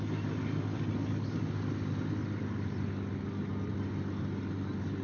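Car running, heard from inside the cabin: a steady low hum with an even hiss over it.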